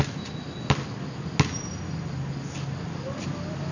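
A volleyball bounced on a concrete court three times at an even pace, each bounce a sharp smack about two-thirds of a second apart, followed by two fainter knocks.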